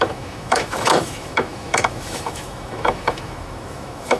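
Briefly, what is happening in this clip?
Scattered sharp metallic clicks and taps of a small spanner working the clamp nut on a car battery's positive terminal, with the terminal and cable being handled.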